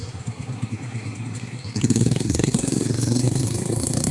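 Motorcycle engine running at idle with a low pulsing, then about halfway through a louder engine sound comes in suddenly and holds steady as the bikes get ready to pull away.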